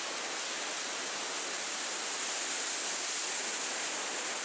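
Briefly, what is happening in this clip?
Ocean surf: waves breaking and whitewater washing in as a steady rush.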